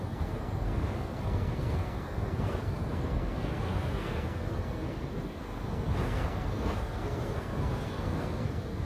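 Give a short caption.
Wind blowing through grass.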